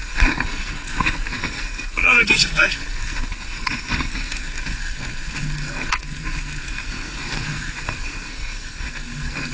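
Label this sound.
wind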